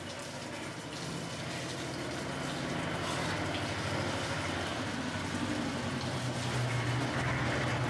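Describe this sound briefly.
Pressure washer running: a steady low motor hum under the hiss of the water jet spraying over a motorcycle.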